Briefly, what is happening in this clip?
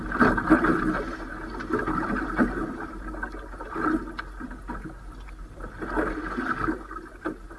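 Waves slapping and knocking irregularly against the hull of a Robalo 24 boat, over a steady low wind rumble on the microphone.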